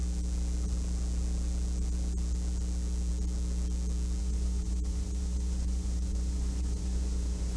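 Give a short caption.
Steady electrical mains hum with a faint high whine and hiss: the noise floor of the microphone and sound system, with no other sound.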